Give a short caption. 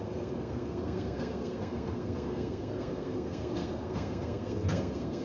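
Train running noise heard from inside a moving carriage: a steady rumble with wheels clicking over rail joints.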